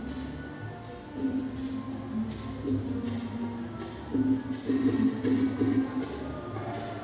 Havana, Cuba - Evening walk in La Habana Vieja
Early evening walk in Old Havana, including belly dance (!) performance in Plaza de la Cathedral.